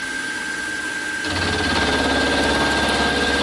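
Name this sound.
milling machine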